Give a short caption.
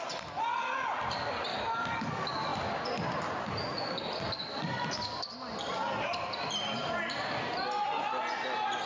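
Spectators in a large school gymnasium talking over one another during a basketball game, with the ball bouncing on the hardwood court now and then.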